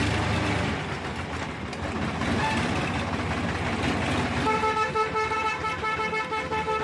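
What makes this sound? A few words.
tractor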